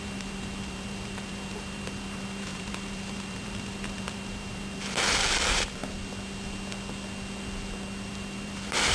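Two match heads catching fire as a green laser beam ignites them, each a sharp pop followed by a hiss lasting under a second, about four seconds apart.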